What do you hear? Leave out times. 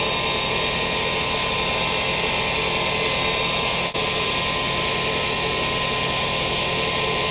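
Steady hum and hiss of the small electric motor and belt-driven spindles of a watchmaker's lathe grinding rig, running while the grinding bell cuts a sunburst finish into a watch ratchet wheel.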